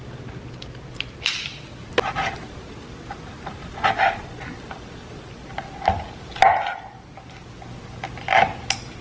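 Kitchen knife chopping kimchi and pork on a wooden cutting board: a handful of sharp, unevenly spaced knocks of the blade against the board, the loudest about six and a half seconds in.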